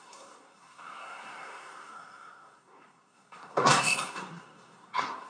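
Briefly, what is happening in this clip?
A door being opened in a small room.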